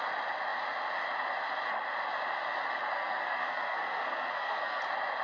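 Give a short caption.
Static hiss from a Tecsun PL-680 shortwave receiver's speaker as it is tuned up through the 31-metre band between stations: a steady rushing noise with no clear signal.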